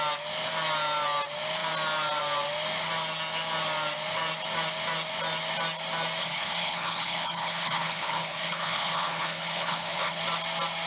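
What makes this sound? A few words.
angle grinder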